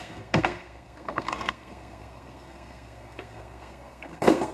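Clicks and knocks from handling an induction rice cooker, a few in the first second and a half and one louder knock near the end.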